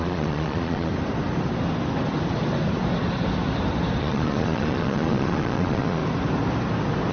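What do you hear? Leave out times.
Filter-felt production machinery running: a loud, steady mechanical din with no pauses.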